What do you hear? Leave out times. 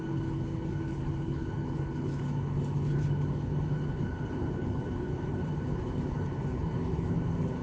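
Boeing 737 MAX 8's CFM LEAP-1B engines idling, heard from inside the passenger cabin: a steady hum with several steady tones over a low rumble.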